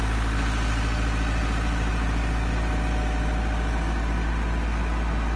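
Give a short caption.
Steel-drum road roller's diesel engine running while it compacts the subgrade, growing steadily louder as it comes close.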